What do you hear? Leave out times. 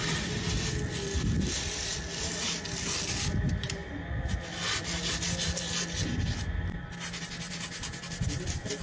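Hand sanding or rubbing on a hatchet, a run of irregular strokes of uneven length with brief breaks.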